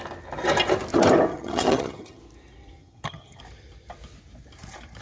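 Metal clattering and scraping from parts and tools handled on a steel mower deck: several loud rattles in the first two seconds, then a few faint clicks.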